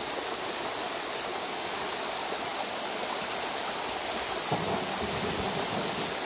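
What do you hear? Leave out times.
Waterfall pouring down a tall mossy cliff, heard close at its foot as a steady, unbroken rush of falling and splashing water.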